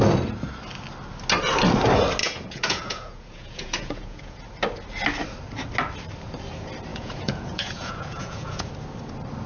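Metal handling at a bench vise as a ball-peen hammer head is freed from its jaws: a loud knock just after the start, a clatter about two seconds in, then scattered light metallic clicks.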